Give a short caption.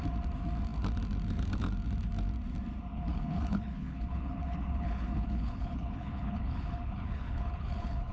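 Wind rushing over an action camera's microphone on a road bike moving at speed, with tyre noise on the asphalt and a steady thin whine over it.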